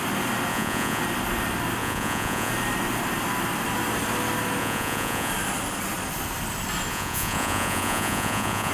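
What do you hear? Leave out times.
Heavy diesel engine of construction machinery running under load.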